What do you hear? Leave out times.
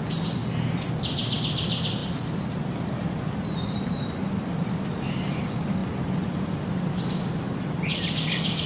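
Young little owl calling repeatedly.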